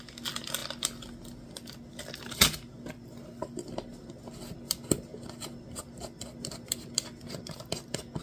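Crinkling and crackling of a foil potato chip bag being handled, with many small irregular clicks. Two sharper knocks stand out, about two and a half seconds in and again about five seconds in.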